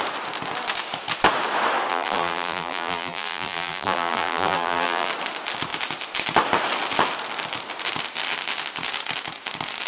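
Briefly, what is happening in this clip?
Star Shooter consumer fireworks going off in a quick, irregular series of crackling pops and bangs over a steady hiss.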